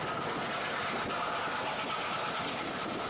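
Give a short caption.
Passenger coach rolling at speed, heard from inside: steady rattle and clickety-clack of wheels on rail joints.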